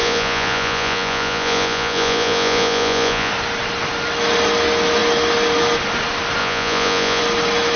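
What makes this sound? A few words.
band saw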